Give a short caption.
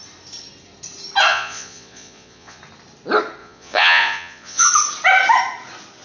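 Phu Quoc Ridgeback dogs barking and yelping in a string of about eight short, sharp calls, some falling in pitch, while the dogs scuffle and snap at each other.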